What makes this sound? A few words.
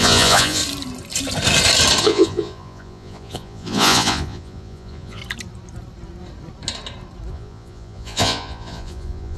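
water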